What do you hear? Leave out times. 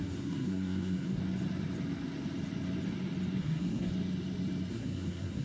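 Rice combine harvester's engine running with a steady hum as it works the paddy. A rapid series of short, very high chirps comes and goes over it.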